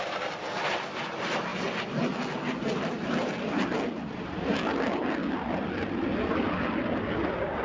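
Loud jet noise from a Polish Air Force F-16C's single turbofan engine as the jet flies its display. It crackles through the first few seconds, and a deeper rumble grows from about two seconds in.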